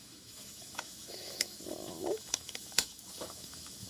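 Small plastic LEGO pieces clicking as they are handled and fitted together: a handful of sharp clicks, the loudest about three seconds in, with a brief rustle near the middle.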